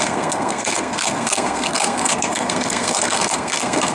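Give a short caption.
Raccoons crunching dry kibble.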